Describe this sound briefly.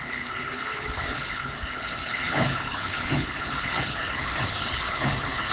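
South Eastern and Chatham Railway O1 0-6-0 steam locomotive pulling away, with a steady hiss of steam over a low rumble.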